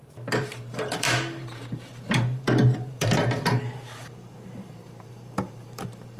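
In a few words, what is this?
motor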